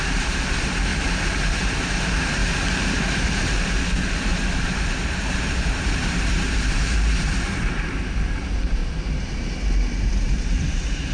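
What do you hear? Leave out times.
Vehicle driving through a flooded street.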